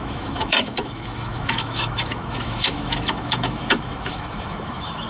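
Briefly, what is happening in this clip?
A spanner clinking on a front strut's camber bolt nut as it is fitted and turned: several sharp metallic clicks.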